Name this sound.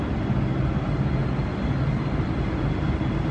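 diesel train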